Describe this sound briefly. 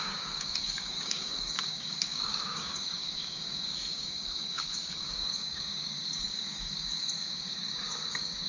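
Steady, high-pitched chorus of insects, with a few faint clicks and soft handling sounds as pliers work a hook out of a fish's mouth.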